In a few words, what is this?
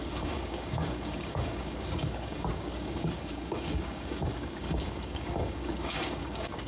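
frying pan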